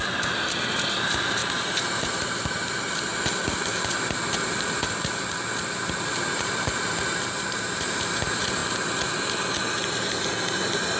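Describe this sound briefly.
Submerged arc welding on a stainless steel plate seam: the welding rig runs with a steady hum and crackling clicks.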